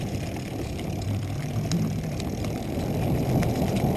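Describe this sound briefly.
Corratec mountain bike rolling down a dirt forest trail: tyres rumbling over dirt, leaves and roots, with the bike knocking and rattling over bumps.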